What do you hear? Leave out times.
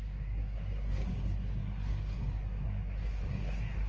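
Farm tractor engine running steadily while it plows up a sweet potato field, a low, even drone.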